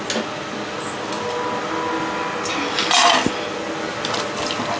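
Cashew nuts tipped into a small steel kadai of hot ghee, clattering against the metal in one short burst about three seconds in, with a few light knocks on the pan around it.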